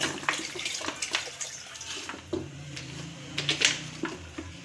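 Water poured from a plastic bottle into an aluminium pressure cooker full of soaked lentils and meat, splashing into the liquid. The pour stops about halfway through, followed by a few sharp knocks.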